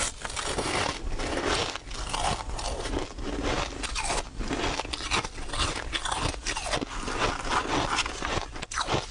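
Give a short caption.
Close crunching of snowy white freezer ice being bitten and chewed: a dense, continuous run of crackling crunches.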